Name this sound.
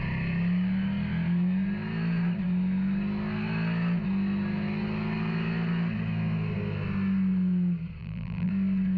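motorcycle engine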